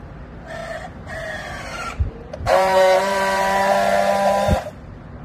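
Battery-powered handheld strapping tool working a plastic strap around a compressed bale of clothes. Its motor whines in two short bursts, then runs steadily and louder for about two seconds before stopping abruptly, as the tool tensions and seals the strap.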